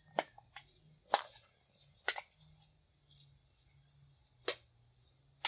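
Wooden chopsticks clicking sharply against the frying pan and batter bowl, about six irregular ticks, while battered baby corn fries in oil with a faint steady hiss.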